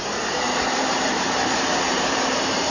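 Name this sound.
hair dryer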